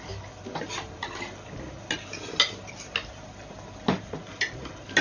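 Spoons and forks clinking and scraping against plates and a glass serving bowl of sinigang during a meal, in scattered sharp clicks, the loudest about four seconds in and near the end.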